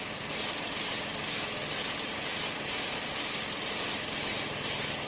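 Aerosol spray hissing in quick pulses, about three a second, into the intake of a running 1.2 L three-cylinder engine with the engine faintly audible beneath. The added fuel is forcing the engine rich to test whether the downstream O2 sensor responds.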